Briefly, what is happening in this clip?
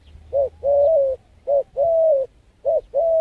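Spotted dove cooing.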